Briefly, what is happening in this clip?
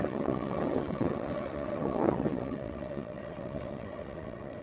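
Double-stack freight well cars rolling past close by.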